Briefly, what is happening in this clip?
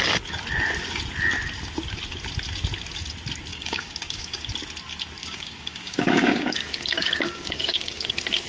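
Marinated chicken pieces deep-frying in hot oil in a kadai: a steady sizzle that stops and restarts abruptly several times at different loudness.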